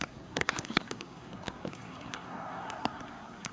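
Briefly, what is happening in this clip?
Shallow muddy water flowing and gurgling along a channel past a mosquito-net fish trap, with frequent small sharp splashes throughout.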